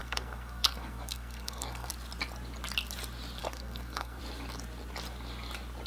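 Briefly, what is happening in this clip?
Close-miked chewing of pepperoni pan pizza: a stream of small wet mouth clicks and smacks.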